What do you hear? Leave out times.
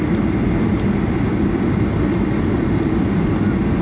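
Steady engine and airflow noise heard from inside the cabin of a jet airliner as it descends with flaps extended.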